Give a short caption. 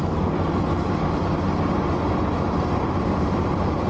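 Self-propelled forage harvester chopping maize and blowing the chopped crop into a trailer, together with tractor engines, as one steady heavy machine drone.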